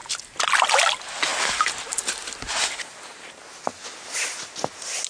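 Water splashing in an ice-fishing hole about half a second in, as a splake is let go into it. Near the end, a few sharp snaps of dry twigs being broken for kindling.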